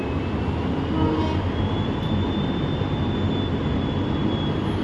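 A WDP4D diesel-electric locomotive's 16-cylinder two-stroke EMD 710 engine idling steadily while the locomotive stands still. A thin high whine over the low engine sound rises slightly in pitch about one and a half seconds in.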